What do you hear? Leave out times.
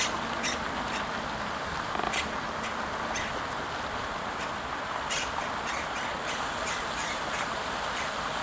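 Steady splashing of a fountain.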